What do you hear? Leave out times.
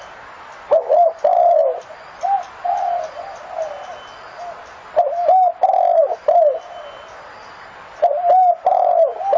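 Zebra dove cooing.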